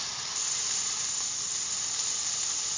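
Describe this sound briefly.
Beef burgers frying in a frying pan.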